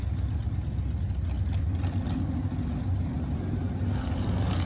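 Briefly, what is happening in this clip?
A 1927 Ford roadster hot rod and a vintage coupe hot rod wait at the drag strip start line.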